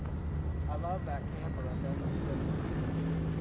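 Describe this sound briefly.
A vehicle's engine running steadily as it drives slowly across a desert dirt lot, with voices in the background.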